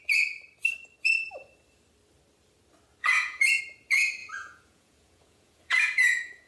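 A puppy barking in high-pitched yaps, in three short bursts of three or four barks each. This is separation distress: he barks because he has been left alone in his crate.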